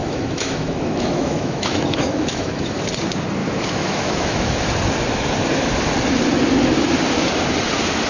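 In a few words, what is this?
rushing water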